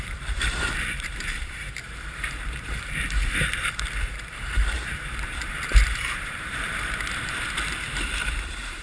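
Snowboard sliding and carving through deep powder snow: a steady swishing hiss, with wind rumbling on the microphone and a couple of dull thumps around the middle, the sharpest about five and a half seconds in.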